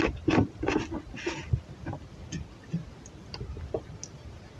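A few sharp knocks and clinks from a metal teapot and a plastic water jug being handled, bunched in the first second or so with a short splash, then faint ticks as a thin stream of water is poured out of the teapot's spout.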